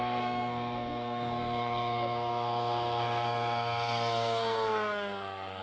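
The DA150 twin-cylinder gas engine of a giant-scale RC biplane running at high power in flight. Its note falls in pitch and level about four and a half seconds in as the plane flies past.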